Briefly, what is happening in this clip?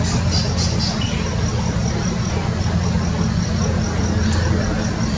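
An insect trilling steadily in fast, even pulses over a steady low rumble.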